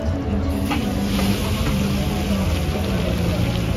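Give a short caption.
Hot oil sizzling in a large steel wok as ingredients are fried and stirred.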